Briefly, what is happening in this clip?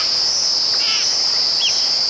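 Insect chorus.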